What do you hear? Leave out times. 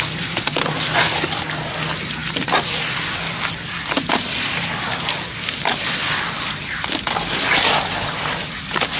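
Hands squeezing and kneading wet crumbled sand-cement mush in a bowl of water: gritty squelching and sloshing.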